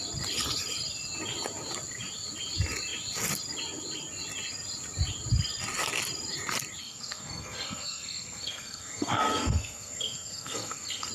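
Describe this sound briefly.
A chorus of insects: one continuous high whine.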